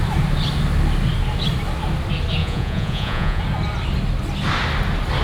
Xuefu Rd., Daya Dist., Taichung City - Bird call
Under the tree, Near the market area, Binaural recordings, Sony PCM D100+ Soundman OKM II
Daya District, Taichung City, Taiwan, 24 September 2017